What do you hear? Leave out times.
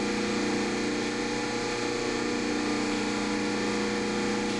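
Hydraulic pump and electric motor of a 'Bend 2000' exhaust pipe bender running steadily, a constant low hum.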